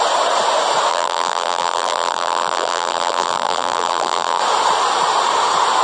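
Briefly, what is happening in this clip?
Womb sound for soothing babies.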